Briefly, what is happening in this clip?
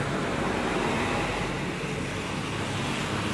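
Motor traffic passing on a wet road.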